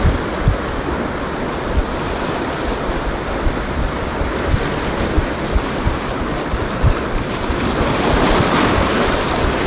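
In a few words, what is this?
ocean waves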